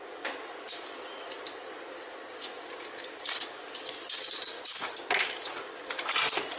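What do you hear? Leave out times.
Irregular light clinks, clicks and rustles of metal bag fittings and yarn being handled.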